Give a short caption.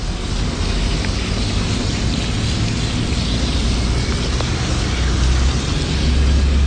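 Water spraying hard from a garden hose nozzle through a metal mesh filter, a steady hiss and splatter, over a steady low rumble.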